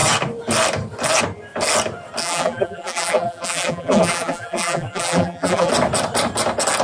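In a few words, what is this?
ratchet wrench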